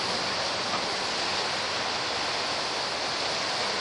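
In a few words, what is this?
rain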